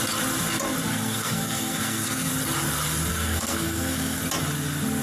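Thin potato slices sizzling in hot frying oil in a stainless steel pan while a slotted metal spatula stirs them, with several light clicks of the spatula against the pan. The chips are at the stage where they begin to colour.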